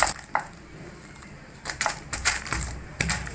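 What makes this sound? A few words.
plastic sheet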